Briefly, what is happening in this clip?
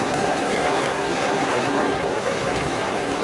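Steady rushing water, like waves or a stream, with no separate events standing out.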